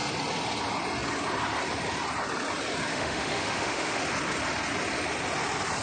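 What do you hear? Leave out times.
Fire engine running close by.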